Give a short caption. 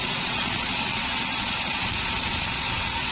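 Band sawmill running steadily while its blade rips lengthwise through a long wooden board.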